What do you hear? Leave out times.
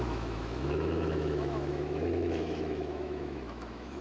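Maserati GranTurismo's V8 running at low revs as the car pulls away.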